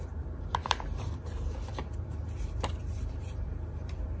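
Light handling of a small cardboard jewellery box and a suede drawstring pouch: a few soft clicks and taps as the pouch is lifted out of the box, over a faint low hum.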